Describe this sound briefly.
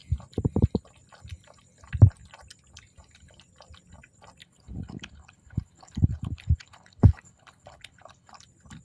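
A puppy lapping milk from an aluminium basin: a quick, wet, irregular run of laps and drips.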